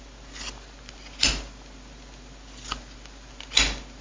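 Trading cards handled in the hand: a soft brush of card on card, then a sharp snap as a card is moved to the back of the stack, heard twice, about one and a half seconds in and again near the end.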